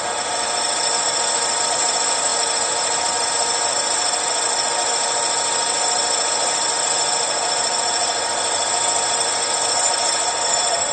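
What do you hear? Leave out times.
Engine lathe turning a large thin-walled tube in its three-jaw chuck, the cutting tool on the work giving a steady high-pitched ringing whine.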